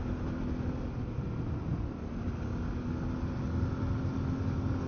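Yamaha Ténéré adventure motorcycle running steadily at cruising speed on a gravel road, its engine note holding even over a low rumble.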